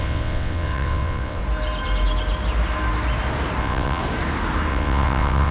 Südostviertel, Essen, Deutschland - essen, michael church, bells
An der Michael Kirche. Der Klang der 12 Uhr Glocken. Echos von den Häuserwänden und Strassenverkehr.
At the Michael church. The sound of the 12 o clock bells. Echoes from the walls of the other houses and street traffic.
Projekt - Stadtklang//: Hörorte - topographic field recordings and social ambiences
Essen, Germany, 26 April, 12:00